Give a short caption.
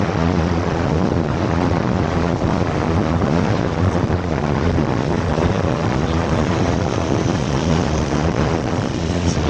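Wind rushing loudly and steadily over the microphone of a camera on a moving motorcycle, with road and vehicle noise underneath.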